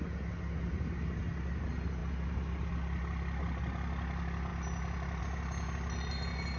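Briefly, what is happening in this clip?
1991 Dodge D350's straight-piped Cummins turbodiesel idling steadily.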